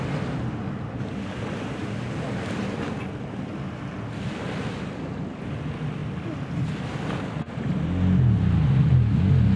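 Jet ski engines running slowly under wind on the microphone and lapping water. About seven and a half seconds in, one jet ski's engine revs up sharply as it accelerates, its pitch rising and falling.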